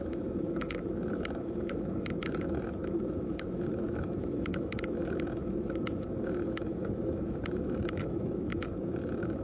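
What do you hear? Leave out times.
A bicycle ridden slowly up a steep paved road: a steady rumble of tyres and drivetrain, with many scattered sharp clicks.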